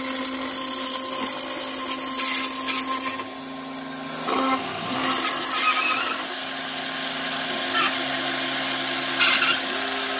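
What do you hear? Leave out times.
CNC router spindle running steadily with a 1/4-inch solid carbide upcut O-flute end mill, milling a 3form Chroma resin panel: a constant spindle hum and whine under a hissing cutting noise.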